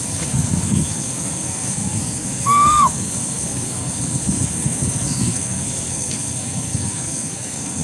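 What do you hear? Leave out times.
Outdoor animal ambience: a steady high insect buzz with scattered rustles and soft thuds.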